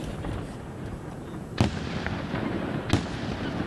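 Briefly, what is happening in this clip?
Aerial fireworks display.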